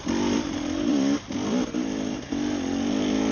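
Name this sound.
motorcycle engine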